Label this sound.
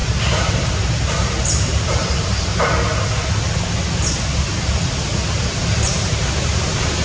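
outdoor ambience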